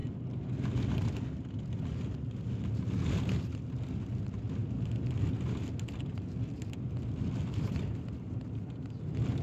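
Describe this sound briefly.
Road and engine noise of a moving car heard from inside, a heavy steady low rumble with uneven swells.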